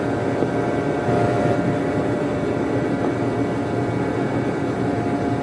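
Steady engine drone of a passing RoRo ferry, a mix of rumble and noise with a faint thin whine running through it.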